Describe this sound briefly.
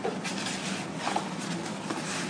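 A printed sheet of paper rustling as it is folded and creased by hand: a string of short, dry rustles over a faint steady hum.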